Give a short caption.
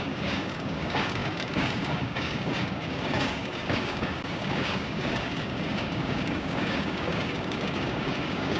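Passenger train running along the track: a steady rumble with the wheels clicking over the rail joints.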